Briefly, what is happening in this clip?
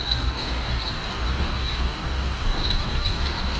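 Steady outdoor ambience: a low rumble of distant traffic under a high, unevenly pulsing insect trill.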